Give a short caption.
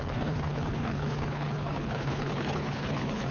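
Stock car engine running hard under racing load, heard loud from inside the car, its note rising and falling several times, with the other cars' engines close around it.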